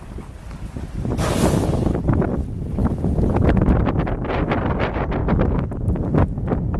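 Wind buffeting the microphone, a heavy low rumble with irregular crackles that grow denser from about two seconds in. A short hiss sounds a little over a second in.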